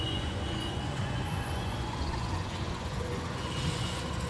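Steady rumble of motorcycle and scooter engines and road traffic on a busy fuel-station forecourt, with a thin high whine that fades out about half a second in.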